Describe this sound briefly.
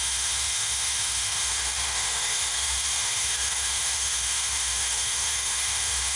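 Electric power tool with a wire wheel running steadily: a continuous motor whine with several high tones over a hiss and a low hum, holding one speed throughout.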